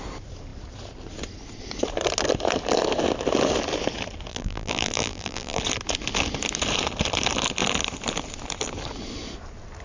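Clear plastic bag of small baitfish crinkling and crackling as it is opened and handled, a busy run of rustles from about one and a half seconds in until near the end.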